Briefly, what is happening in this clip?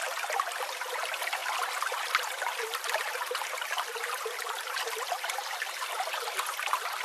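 Water pouring steadily from a hollow log spout into a pond, a continuous splashing and trickling.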